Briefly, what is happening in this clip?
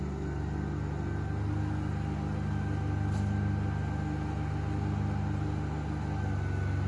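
John Deere 2210 compact tractor's three-cylinder diesel engine running steadily under mowing load, its mid-mount 54C mower deck engaged. A steady high whine sits above the engine note.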